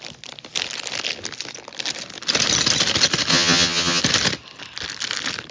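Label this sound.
plastic bag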